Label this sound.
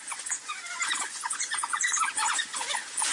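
wild dog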